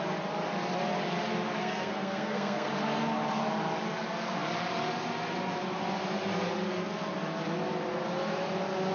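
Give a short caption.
Several race car engines running together at speed, their pitches rising and falling as the cars lap an oval track.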